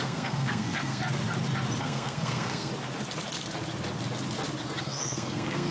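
Small dogs playing on dry dirt, faint: panting and paws scuffling, with a short high chirp about five seconds in.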